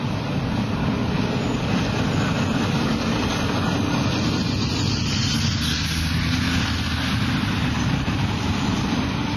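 Street traffic: a steady low rumble of vehicles running close by.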